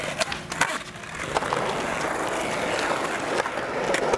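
Skateboard wheels rolling on smooth concrete, with a few sharp clacks of the board in the first second and another near the end.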